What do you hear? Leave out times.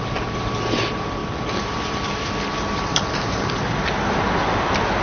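Eating at a shabu hotpot table: a few faint clicks of utensils against a steady background hum.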